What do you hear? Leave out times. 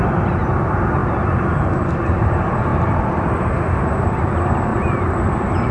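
Steady rumble of airliner jet engines on the runway, with no rise or break.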